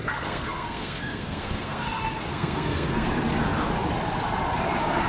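Phoenix wooden roller coaster's train rumbling and clattering along its wooden track, a steady heavy rumble, with faint voices of people mixed in.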